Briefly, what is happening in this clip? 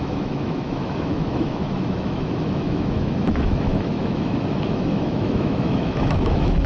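River water rushing steadily, loud and heavy in the low end.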